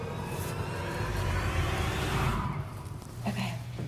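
A rushing whoosh that swells up about a second in and dies away near three seconds, over a low steady hum.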